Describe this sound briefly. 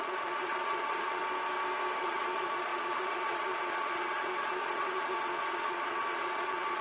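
Yanmar YT333 diesel tractor driving at a steady road speed.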